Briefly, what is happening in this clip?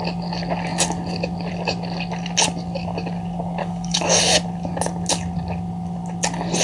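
A person eating spicy instant noodles close to the microphone: small wet chewing clicks throughout.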